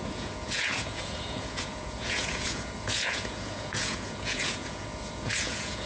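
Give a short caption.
Fingers rubbing butter into flour in a plastic mixing bowl.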